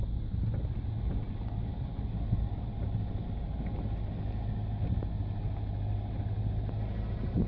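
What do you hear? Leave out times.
Steady low rumble of a 4x4 jeep driving, engine and tyre noise heard together with a few faint knocks.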